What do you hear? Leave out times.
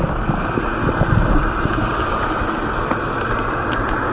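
Underwater sound picked up by a camera held underwater: a steady muffled rush and low rumble of water, with a few scattered sharp clicks.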